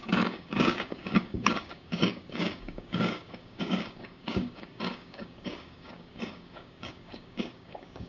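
Someone chewing thick ridged potato chips (Ruffles Double Crunch) with the mouth close to the microphone: a bite, then a run of crisp crunches, about two or three a second, that grow sparser and softer toward the end.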